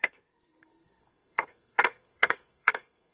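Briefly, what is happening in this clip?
Hammer striking the starter motor of a Johnson V4 outboard.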